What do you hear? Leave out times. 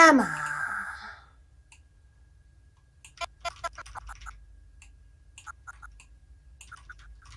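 Computer mouse clicking in scattered runs.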